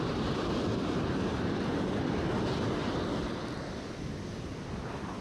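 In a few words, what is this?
surf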